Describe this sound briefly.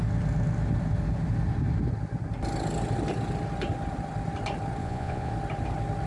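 Hitachi excavator's diesel engine idling steadily.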